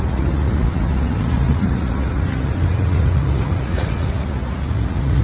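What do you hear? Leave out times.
Steady low rumble of street background noise, with a few light clicks of a metal spatula on a flat roti griddle.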